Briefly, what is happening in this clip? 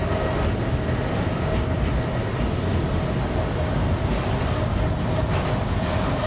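Train passing through a station.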